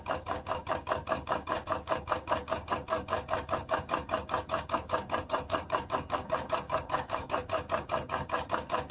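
Homemade Stirling engine running at about 300 RPM, making an even mechanical clicking about five times a second, one click for each turn of the flywheel.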